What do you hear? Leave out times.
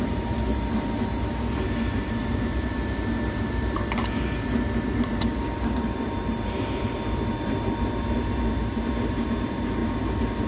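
Split air conditioner's outdoor condensing unit running steadily, with the compressor humming and the condenser fan turning, under load just after being recharged with freon.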